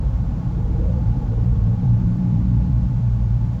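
A low, steady-pitched hum that swells to its loudest about two seconds in and then fades away.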